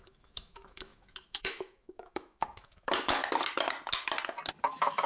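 Thin aluminium drink can being crumpled by hand: a string of sharp metallic crinkles and cracks, sparse at first and then dense and loud for the last two and a half seconds.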